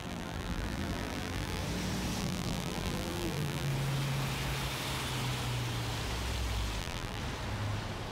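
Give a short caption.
Straight-piped BMW M3 E92's V8 exhaust, loud and deep, pulling away and revving.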